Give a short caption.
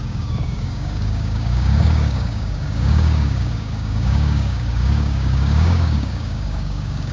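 A minivan's engine rising and falling in repeated revs as it is driven and worked into place on snowy ground.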